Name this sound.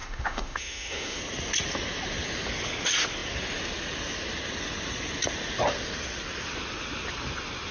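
garden hose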